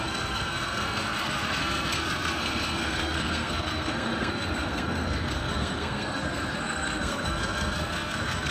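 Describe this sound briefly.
The AXI HC-150 fuel polishing system's pump running steadily at low speed, about 12 Hz on its variable frequency controller, circulating diesel at about 30 gallons a minute while the system primes. A steady hum with a thin, steady high whine over it.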